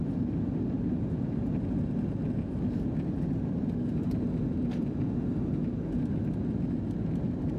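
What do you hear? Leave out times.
Cabin noise inside an Airbus A330-300 in flight: a loud, even rumble of engines and airflow with a steady low hum in it, unchanging throughout.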